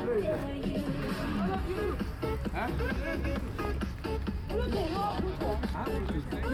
Hoesch Park, Kirchderner Str., Dortmund, Germany - Sports at Hoesch Park
During afternoons in September, I found Hoesch Park in Dortmund peopled with community groups, young and old, doing their various exercises in the sports ground. This group caught my attention with an unfamiliar exercise of jumping on steps. A young sports man from Ghana called Thomas K Harry decided to dedicate his skills and experience to the well-being of the community free of charge.